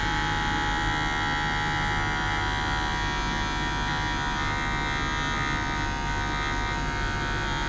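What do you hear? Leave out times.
Steady electric buzz from a small vibrating device held against a bowl, setting it vibrating for a measurement.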